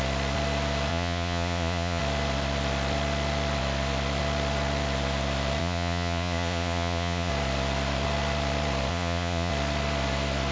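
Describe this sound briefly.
Steady, unchanging drone of a helicopter's engine and rotors, with a thin steady whine above the low hum.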